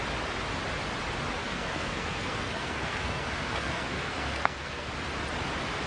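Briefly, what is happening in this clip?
Steady rushing of a river, with a few scattered sharp crackles and pops from a wood bonfire heard through it.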